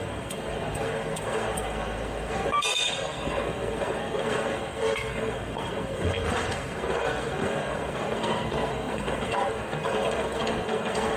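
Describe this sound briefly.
Steel axle parts clinking and knocking as they are handled.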